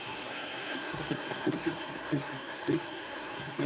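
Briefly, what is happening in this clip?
Electric hand mixer running steadily, its wire beaters whisking a thin egg-and-oil batter in a plastic bowl, with frequent irregular knocks as the beaters strike the bowl.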